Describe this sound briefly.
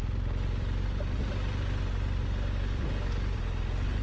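BMW R1200GS boxer-twin engine running steadily under way, its level staying even throughout.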